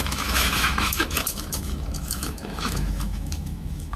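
Australian polymer banknotes being counted and pressed into a clear plastic binder pocket: soft rustling and crinkling with scattered small crackles and clicks.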